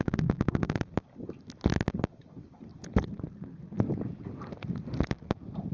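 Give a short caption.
Sea water heard through a submerged camera housing.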